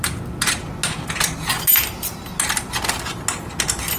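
Uncut metal key blanks clinking against one another as they are hung on a rack hook: a run of sharp metallic clicks, with two louder clinks about two seconds in and near the end.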